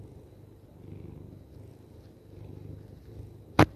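Domestic cat purring close to the microphone, a low rumble in slow swells. A single sharp click near the end is the loudest sound.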